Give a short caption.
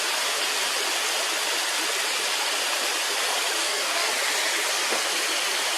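Small waterfalls spilling down steep rock ledges: a steady, even rush of falling water.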